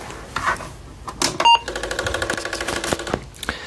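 An Apple IIe boots from a floppy. A click is followed by the computer's short power-on beep, then the 5.25-inch floppy drive gives a rapid rattling clatter for about a second and a half.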